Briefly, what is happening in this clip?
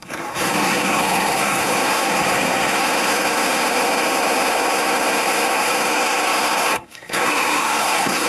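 Cordless drill with a hole saw boring into a wooden panel.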